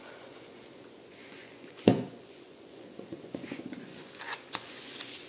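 A glue bottle set down on the table with a single knock about two seconds in, then hands rubbing and pressing glued paper flat onto card, a soft run of scraping and rubbing.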